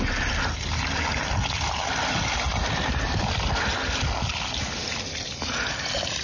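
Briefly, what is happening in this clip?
Water pouring steadily from a large plastic water jug (damacana) onto the soil around a watermelon plant as it is watered by hand.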